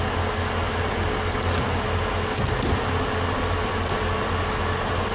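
A few scattered clicks of computer keys, one or two at a time, over a steady low electrical hum and hiss.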